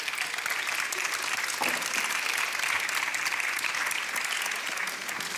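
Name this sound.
applause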